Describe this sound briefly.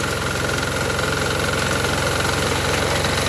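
Walk-behind mini tiller engine running steadily while driving a paddy reaper attachment through standing rice.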